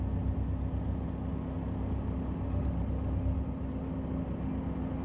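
Heavy diesel engine idling steadily: a constant low drone with a steady hum.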